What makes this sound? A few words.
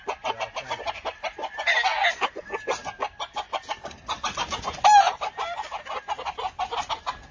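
rooster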